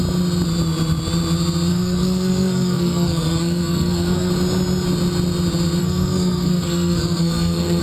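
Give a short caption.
Quadcopter's motors and propellers humming steadily, heard from a camera mounted on the craft itself, the pitch wavering slightly as the throttle changes. Rough wind noise on the microphone runs underneath.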